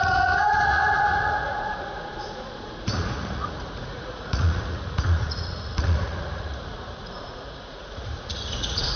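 Basketball bounced on a hardwood gym floor: a few separate dribbles under a second apart in a free-throw routine. A voice calls out at the start, and a sharper knock comes near the end.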